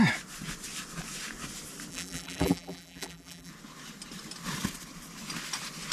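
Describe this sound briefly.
Camp cookware being handled: a small camping stove and pot are set down with a few sharp knocks and clinks.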